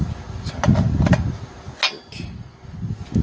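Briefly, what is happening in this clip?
Hands fitting the carburetor back onto a two-stroke brush cutter engine.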